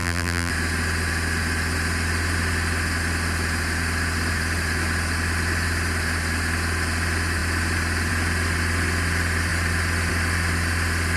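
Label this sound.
motorcycle engine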